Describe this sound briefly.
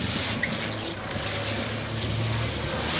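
Several race trucks' diesel engines running at racing speed, their pitch stepping and sliding as they accelerate, lift off and change gear, the sound building as the pack comes closer.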